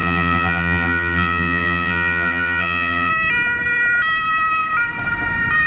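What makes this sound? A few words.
ambulance siren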